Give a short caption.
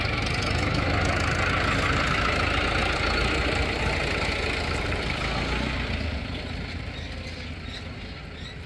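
A motorcycle engine idles among people's voices.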